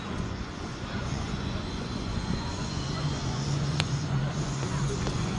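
A steady low mechanical rumble and hum that grows stronger about halfway in, with voices of onlookers under it.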